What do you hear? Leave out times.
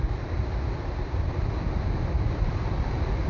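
Steady rush of surf breaking on a beach, with strong wind buffeting the microphone and giving a heavy low rumble.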